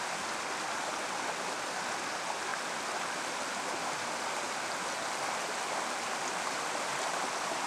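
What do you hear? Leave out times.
Shallow rocky stream running over boulders and stones in small white-water riffles: a steady, unbroken rush of water.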